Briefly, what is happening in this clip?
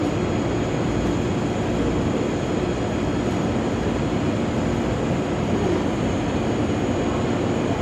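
Parked ex-Nanao Line express electric train standing at the platform, its roof-mounted air conditioners and onboard equipment humming steadily.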